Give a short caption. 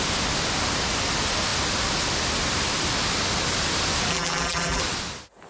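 Waterfall close by.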